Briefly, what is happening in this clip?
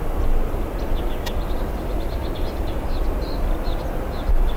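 Airbus A319 jet engines running at taxi power, a steady low rumble. Small birds chirp over it in quick falling calls, coming and going throughout.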